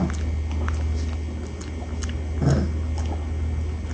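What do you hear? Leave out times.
A monkey grooming a person's face and hair at close range: small, sharp clicks of fingers and lips picking.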